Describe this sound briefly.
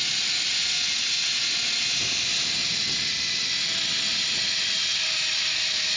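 Zipline trolley pulleys running fast along the steel cable: a steady, loud rushing hiss with a faint whine that slowly falls in pitch.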